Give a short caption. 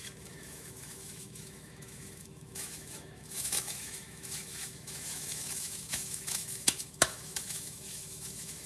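Plastic cling wrap crinkling as it is folded and pressed by hand around a ball of pie dough.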